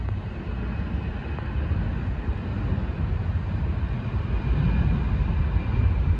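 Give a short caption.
Distant jet airliner engines at takeoff power.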